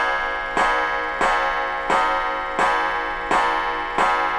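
Mechanical clock ticking steadily, about three ticks every two seconds, each tick sharp and followed by a brief metallic ring.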